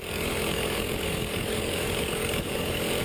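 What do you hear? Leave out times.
Go-kart engine heard from the driver's seat, running hard with its pitch rising and falling as the kart speeds up and slows through the corners.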